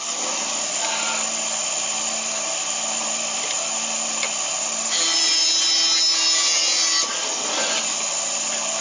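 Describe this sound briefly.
Sliding table saw running with a steady motor hum, its circular blade cutting through wooden boards several times.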